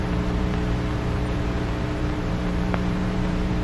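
Steady background hum and hiss of an old film soundtrack, with one faint click about three seconds in.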